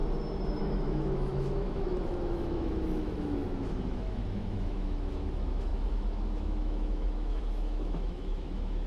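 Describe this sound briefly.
Gillig Advantage transit bus heard from inside the passenger cabin while under way: a constant low road and engine rumble.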